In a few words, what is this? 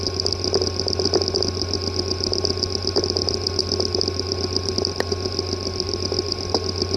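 hard drive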